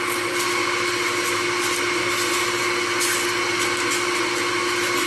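A steady machine hum holds at one pitch throughout, with faint soft rustles and taps as a hand presses dry breading onto raw chicken tenders on a foam plate.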